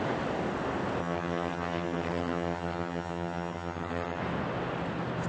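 Steady wash of low surf on a sandy beach, with a low, even hum underneath that grows a little stronger in the second half.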